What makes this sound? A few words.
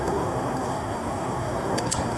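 paintball marker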